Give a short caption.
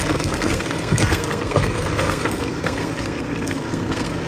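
Penne and shrimp in a cream sauce simmering in a skillet: steady bubbling with scattered small pops.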